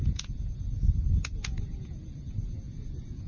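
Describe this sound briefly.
Camping gear handled on grass.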